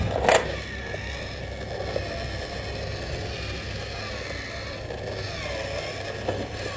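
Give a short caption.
Small motor and plastic gear mechanism of a face bank toy running, with a couple of sharp clicks.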